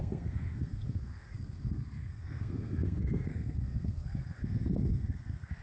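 Birds calling over and over with short, arching cries, over a loud, uneven low rumble of wind on the microphone.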